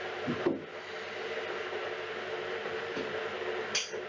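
Macaroni frying in a skillet, a steady hiss over a steady hum, while two spatulas stir it. A short scrape of a spatula against the pan comes about four seconds in.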